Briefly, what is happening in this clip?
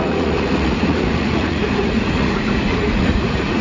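Wind rumbling on the microphone as a pair of 81 class diesel-electric locomotives approach.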